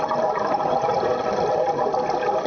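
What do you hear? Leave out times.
Scuba regulator breathing heard underwater: a thin hiss on each inhale.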